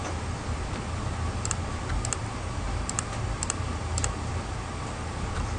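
Computer mouse clicking: about six sharp clicks in the first few seconds, several in quick pairs, over a steady low hum.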